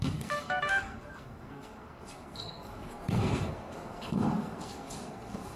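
A ball being kicked and bouncing on a concrete court in a foot game over a net: a light knock early on, then two loud, sharp thuds about a second apart, near the middle.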